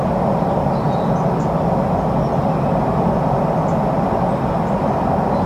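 Steady low background rumble of outdoor ambience, with a few faint, short high chirps from small birds.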